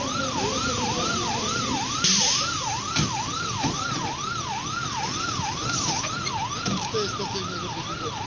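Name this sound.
siren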